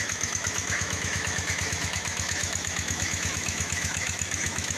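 A small engine running steadily at idle, with about ten even pulses a second.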